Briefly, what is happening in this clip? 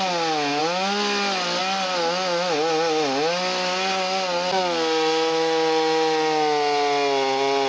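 Gas two-stroke chainsaw cutting into a wooden log to carve curves.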